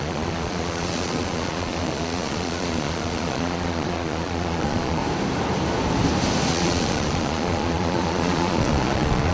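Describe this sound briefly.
Storm wind and rough sea: a steady rush of wind and breaking waves.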